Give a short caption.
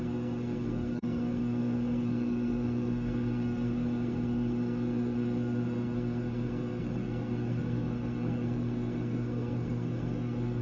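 A steady electrical hum: several low tones held level without change, over a faint hiss.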